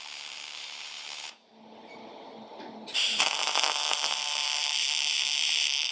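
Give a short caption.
AC TIG welding arc on aluminium buzzing steadily as a 1 mm sheet is lap-welded onto a 3 mm sheet, at up to about 180 amps on a foot pedal.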